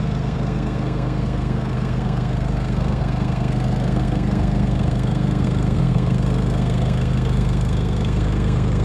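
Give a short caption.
John Deere 425 garden tractor's overhead-valve V-twin engine idling steadily.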